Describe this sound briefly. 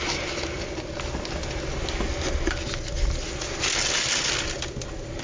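Hand tools and engine parts being handled during an engine teardown.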